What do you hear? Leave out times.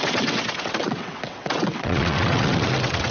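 Heavy gunfire: a dense, continuous fusillade of rapid shots from machine guns and rifles.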